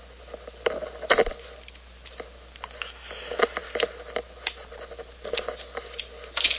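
Scissor blades picking and scraping at the hard wax seal on a hot sauce bottle's cap: a run of irregular sharp clicks and short scratches, the loudest about a second in.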